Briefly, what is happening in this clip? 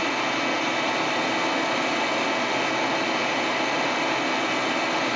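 Bee vacuum running steadily, sucking honey bees off the comb through its hose: an even, unbroken hiss with a faint steady whine.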